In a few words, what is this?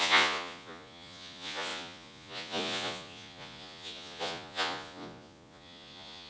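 footsteps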